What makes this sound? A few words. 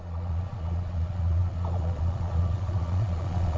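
train horn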